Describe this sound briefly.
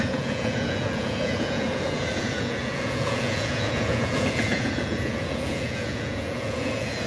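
Double-stack intermodal container train rolling past at speed: a steady noise of steel wheels on rail.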